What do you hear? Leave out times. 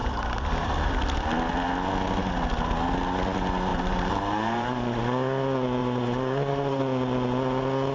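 Kawasaki KSR-2's small two-stroke single-cylinder engine pulling the bike along a dirt trail.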